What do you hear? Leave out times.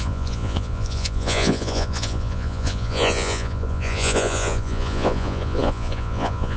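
Wet crackling and clicking of a large marinated black tiger prawn's shell being cracked and peeled apart by hand.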